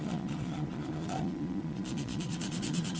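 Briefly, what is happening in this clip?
Black Sharpie permanent marker rubbing and scratching across watercolour paper while the tentacles are filled in. Long runs of strokes are broken by short pauses.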